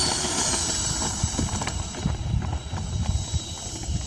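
Radio-controlled model Boeing 737's twin jet engines whining, the pitch dropping slightly in the first second and then holding steady and somewhat quieter as the model taxis across grass. An uneven low rumble runs underneath.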